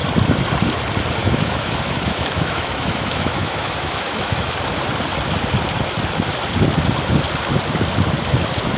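Shallow mountain stream running fast over stones, a steady splashing hiss, with low rumbles of wind on the microphone now and then.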